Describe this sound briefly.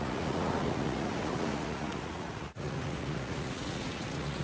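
Heavy, storm-driven surf: big waves breaking and washing up the beach.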